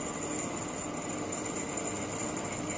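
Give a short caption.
Gantry crane with an electric hoist running steadily as it carries a stack of concrete railway sleepers: a continuous mechanical hum with a steady high whine over it.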